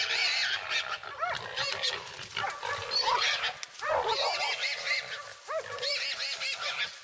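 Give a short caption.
Hog-hunting dogs barking and baying without pause at a bayed hog, with the hog squealing among them.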